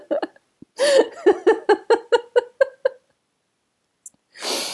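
A person laughing in a fit of rapid, clipped laughs, about four to five a second, in two runs, followed near the end by a noisy breath.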